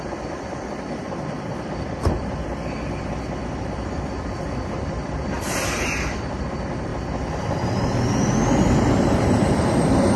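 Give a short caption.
Semi-truck's diesel engine running steadily.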